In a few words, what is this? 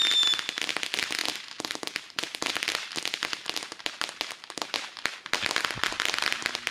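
firework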